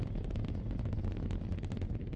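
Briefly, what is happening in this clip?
Rocket engines just after liftoff.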